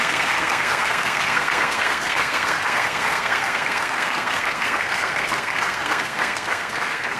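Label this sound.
audience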